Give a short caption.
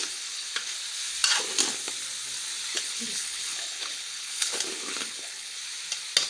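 Sliced carrots and tomatoes sizzling as they fry in ghee in a metal pot, stirred with a metal spoon that scrapes and clinks against the pot at irregular moments.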